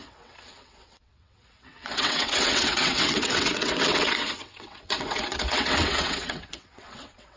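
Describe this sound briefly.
Hands handling a sneaker box and its packaging: rustling of tissue paper and a fabric dust bag and scraping of cardboard, in uneven bursts with short pauses.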